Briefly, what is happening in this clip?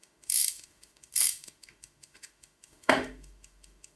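Winding key turning in a Soviet naval deck clock movement.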